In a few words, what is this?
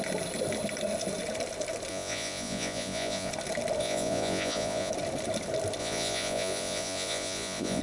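scuba bubbles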